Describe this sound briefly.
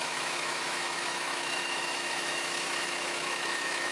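Woodland Mills HM130 Max portable bandsaw sawmill's gasoline engine running steadily, freshly started, as the saw head is brought up for the first cut.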